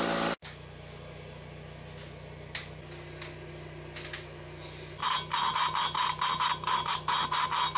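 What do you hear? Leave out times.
A valve being hand-lapped into the 1989 Yamaha XT350's cylinder head with a suction-cup lapping stick and grinding compound.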